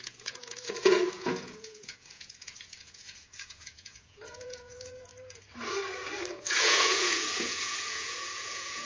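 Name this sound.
frying oil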